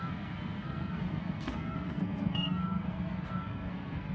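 BMW X6 power tailgate closing: its warning chime beeps steadily about once a second over a low hum, with one sharp click partway through.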